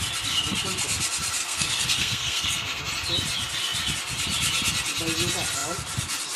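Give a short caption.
A metal file rasping back and forth around the edge of a hole cut in a terracotta clay pot, scraping the fired clay smooth with continuous rough strokes.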